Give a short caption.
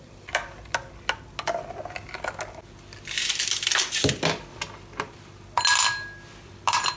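Water running from a kitchen tap into the sink.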